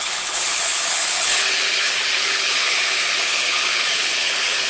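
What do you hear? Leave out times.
Dyson Gen5detect cordless stick vacuum running steadily with its crevice tool fitted: an even, high whir of motor and rushing air.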